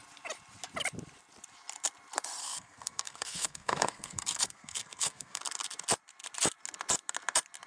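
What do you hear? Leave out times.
Metal clinks and scrapes of lug nuts being fitted and tightened onto a tractor wheel hub.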